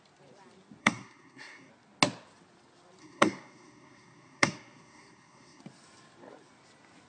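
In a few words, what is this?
axe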